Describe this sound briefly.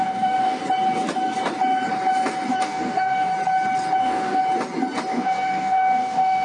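Train of passenger coaches passing fast over a level crossing: a dense rumble with wheels clattering over the rail joints. A steady high-pitched tone with overtones sounds throughout, from the level-crossing warning signal.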